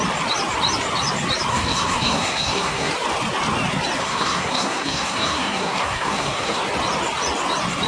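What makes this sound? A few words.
bird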